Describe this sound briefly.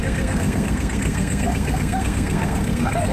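An engine idling steadily, with a fast, even ticking running over it; faint voices talk now and then in the background.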